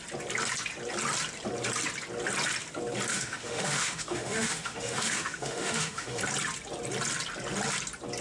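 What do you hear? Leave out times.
Consul 16 kg top-load washing machine agitating its load in rinse water.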